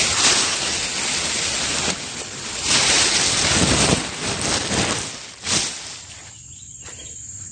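Plastic greenhouse sheeting rustling and crinkling as it is pulled open by hand, in irregular surges with a sharp crackle about five and a half seconds in. After that it settles, leaving crickets trilling steadily on one high note.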